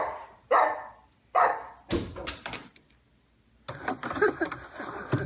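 Boxer dog barking: three loud barks about two-thirds of a second apart, then a few shorter, sharper sounds. From about three and a half seconds in, a dense, noisy rustle.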